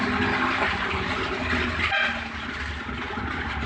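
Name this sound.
rooster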